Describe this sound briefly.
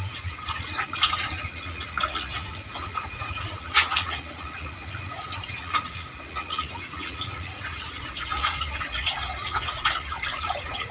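Water dripping in irregular small drops, over a low steady hum.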